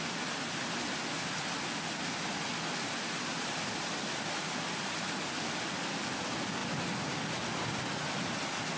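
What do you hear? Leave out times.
Fountain water falling and splashing in a steady, even rush.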